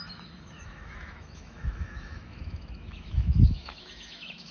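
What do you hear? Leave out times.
Small songbirds chirping and singing over an outdoor background hiss. A few irregular low rumbles break in.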